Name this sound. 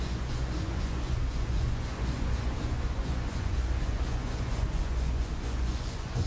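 massage tool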